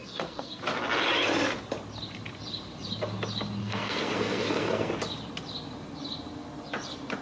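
Small cordless ratchet with an 8 mm socket spinning nuts off a plastic grille. It runs in short bursts, the longest about three seconds in, with clicks between runs.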